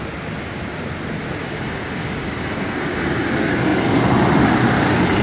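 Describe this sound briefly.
A small hatchback car approaching around a bend.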